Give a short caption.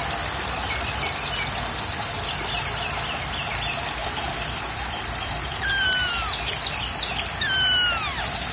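Steady trickle of a garden water feature.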